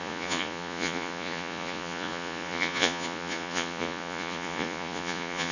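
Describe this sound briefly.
Small screwdriver turning a small screw to fasten an RC truck's rear axle assembly, with faint, irregular light clicks and ticks of the tool and parts.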